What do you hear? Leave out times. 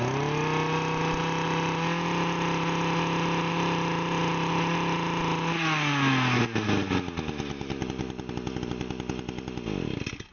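Kioritz (Echo) 26 cc two-stroke brush cutter engine idling.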